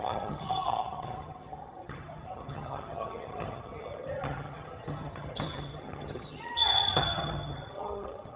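Basketball game in an echoing gym: players' and spectators' voices with a basketball bouncing on the hardwood court. A short, shrill, high-pitched sound about three-quarters of the way through is the loudest thing heard.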